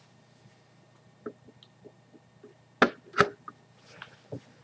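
Test leads with banana plugs being handled at a laboratory voltmeter: a few faint ticks, then two sharp clicks less than half a second apart about three seconds in, followed by small ticks.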